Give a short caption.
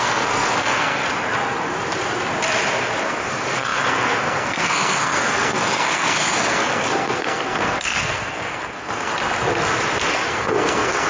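Hockey skate blades scraping and carving on ice, mixed with hockey sticks hitting pucks and pucks knocking off goalie pads, in an irregular run of scrapes and knocks.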